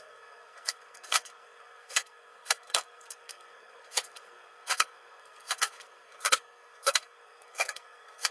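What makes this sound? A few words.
speaker parts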